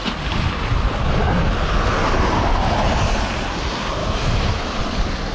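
Wind rushing over a GoPro's microphone while a mountain bike is ridden over a wet trail, a steady whooshing rumble that swells about a second in.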